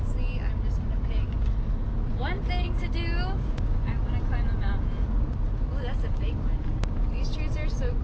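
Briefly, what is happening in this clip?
Ford Transit van driving on an open road, heard from inside the cab: a steady, loud low rumble of road, engine and wind noise, with air rushing in through an open side window.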